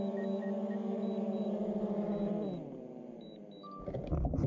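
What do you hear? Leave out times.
DJI quadcopter drone's propellers running with a steady buzzing hum, with short high beeps repeating.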